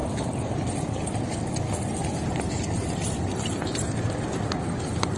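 Steady outdoor noise: a low rumble with a faint hiss above it, and a few faint ticks.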